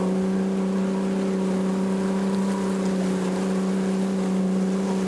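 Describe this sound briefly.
Motorboat engine running with a steady drone over wind and water noise.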